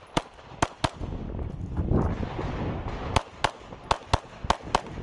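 Rapid pistol fire from a SIG P320-pattern pistol with a Lockwood slide kit: four shots in about a second, a pause of about two seconds with rustling movement noise, then six more quick shots, in pairs. This is a competitor shooting a USPSA course of fire.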